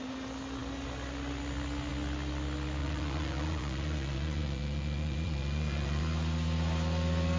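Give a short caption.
SAB Goblin 570 electric RC helicopter, on a 6S battery, spooling up on the ground.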